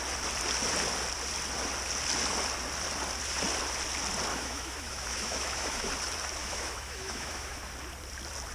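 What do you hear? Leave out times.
Small lake waves lapping steadily at the shore, with a low wind rumble on the microphone.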